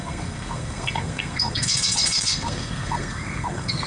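Marsh wren singing: a few short introductory notes, then a loud, fast rattling buzz lasting about half a second around the middle.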